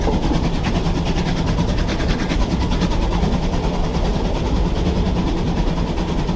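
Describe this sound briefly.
Narrow-gauge train running, heard from on board: a steady, even rumble with no breaks.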